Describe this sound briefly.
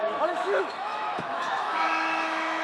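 Basketball game in a gym.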